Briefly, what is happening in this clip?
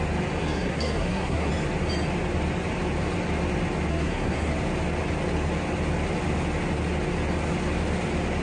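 Steady low diesel hum of a standing passenger train idling.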